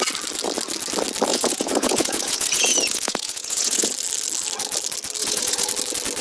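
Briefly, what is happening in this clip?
Aerosol spray paint can hissing as red paint is sprayed on in passes.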